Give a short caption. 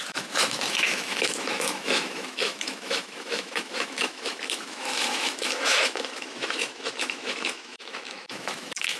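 Close-miked biting and chewing of a large sugar-dusted, cream-filled donut: a dense run of sticky mouth clicks and crackles that goes on without a break, apart from a few brief pauses.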